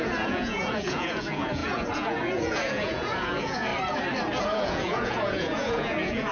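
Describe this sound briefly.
Several people talking at once in a room: steady, overlapping conversation with no single clear voice.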